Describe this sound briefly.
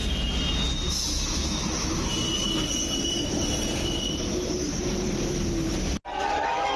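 Steady outdoor street noise, road traffic with wind rumbling on the microphone.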